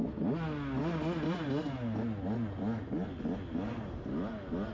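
Dirt bike engine revving hard, its pitch swooping up and down over and over, a few times a second, as the throttle is opened and shut. A second engine runs at a steadier pitch beneath it.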